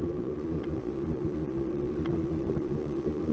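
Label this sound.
vehicle engine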